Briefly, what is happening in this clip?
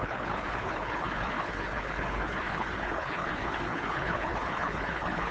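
Steady, even hiss with a constant low rumble beneath it, unchanging throughout; no distinct calls or other separate sounds.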